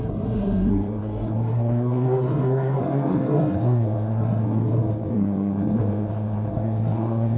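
2024 Ford Ranger Raptor's 3.0-litre twin-turbo V6 accelerating in normal drive mode: the engine note rises, drops sharply about three and a half seconds in as the 10-speed automatic shifts up, then climbs gently again with a smaller dip near the end.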